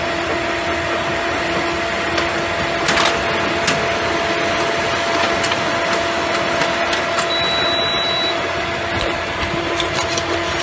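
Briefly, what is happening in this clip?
Canon ImageClass MF634CDW colour laser printer printing a page.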